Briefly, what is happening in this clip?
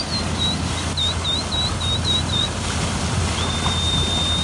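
Dolphins whistling: many short rising and falling whistles, some held briefly and some chirping in quick runs, over a steady low hum and a rushing noise from the boat and water.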